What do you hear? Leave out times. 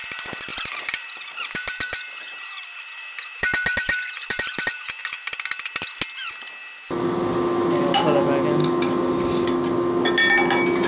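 A hand hammer strikes a steel punch set in a hot steel billet on a swage block, driving the eye hole of a forged hammer head. The blows come in quick runs with a ringing metallic tone.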